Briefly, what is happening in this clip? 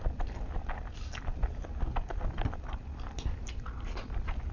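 Close-miked eating: crisp papad (poppadoms) being bitten and chewed, a dense, irregular run of crunching crackles.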